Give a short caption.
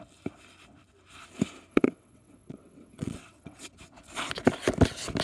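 A cat scrabbling at a cardboard box.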